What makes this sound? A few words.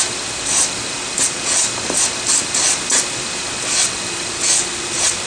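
pencil on paper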